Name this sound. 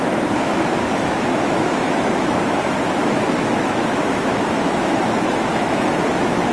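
river rapids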